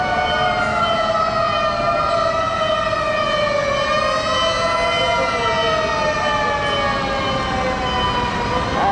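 Several Tokyo Fire Department fire-engine sirens wailing at once as the trucks pass in a line, their overlapping tones slowly sliding in pitch. Near the end a louder siren cuts in at a higher pitch.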